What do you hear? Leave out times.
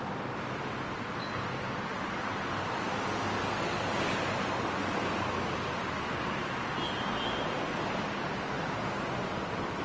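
Steady city street traffic noise, a continuous rush of passing vehicles.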